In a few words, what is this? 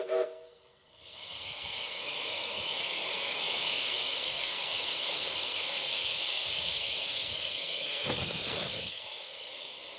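steam locomotive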